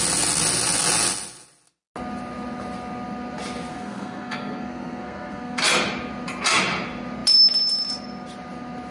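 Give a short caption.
Electric welder tack-welding steel square-tube brackets onto a car body's rear bumper mounts.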